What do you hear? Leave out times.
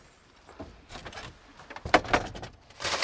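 A long run of irregular knocks, clatters and crashes in dense clusters.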